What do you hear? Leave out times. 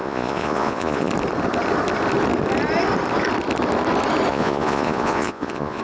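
Steady wind and road noise on the microphone of a camera mounted on a moving bicycle, with car traffic around it and a few sharp clicks or knocks.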